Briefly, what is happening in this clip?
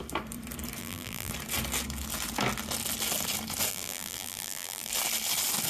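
Clear plastic wrap crinkling and tearing as it is pulled off a folding pocket knife. A few sharp clicks come first.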